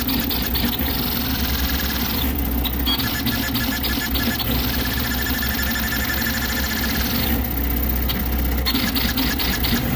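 Vz235 CoreXY 3D printer's stepper motors and toolhead running a high-speed print at 50k acceleration, with a fast, dense rattle from the constant direction changes. Over a steady low hum, a high whine swells and fades in long arcs as the moves speed up and slow down.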